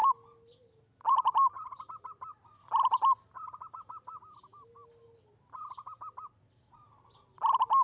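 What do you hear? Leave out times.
Zebra dove (local perkutut) singing in full voice.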